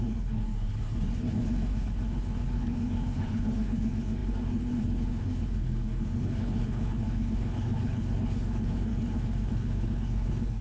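Porsche 996 Carrera flat-six engine with a muffler delete running steadily at low speed, loud with a pulsing low exhaust note. Near the end it drops away, its pitch falling.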